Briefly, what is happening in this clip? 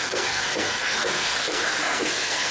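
Hot oil sizzling in a pot as chopped tomatoes go into the fried onions and ginger-garlic paste.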